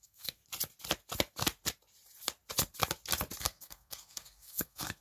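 A tarot deck being shuffled by hand: a rapid, uneven run of short card flicks and taps.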